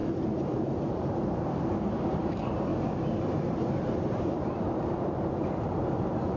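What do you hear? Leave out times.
Steady low drone of a jet airliner's cabin in flight: engine and rushing-air noise, even throughout.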